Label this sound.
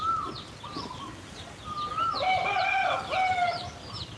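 chicken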